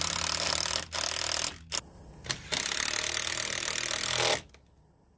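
Cordless power driver running in bursts as it drives long screws through the slide-out trim and plywood into the framing: two bursts, two short blips, then a long final burst that stops shortly before the end.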